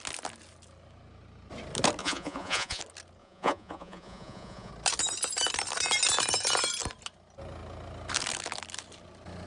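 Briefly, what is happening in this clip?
A car tyre rolling over and crushing objects one after another: a string of sharp cracks, pops and crunches.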